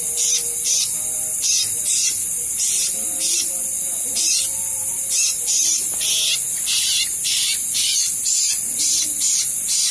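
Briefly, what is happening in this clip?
Night insect chorus.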